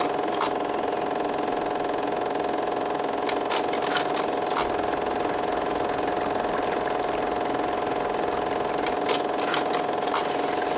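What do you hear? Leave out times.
A steady droning hum with several held tones, unchanging throughout, flecked with scattered faint clicks.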